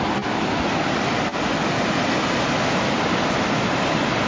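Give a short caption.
Upper Glen Alpine Falls: a steady, loud rush of water cascading over granite boulders and ledges.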